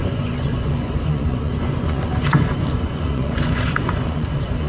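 A fork working at leaf-wrapped moimoi on a plate: one sharp click about halfway through and a few faint ticks just after, over a low steady hum.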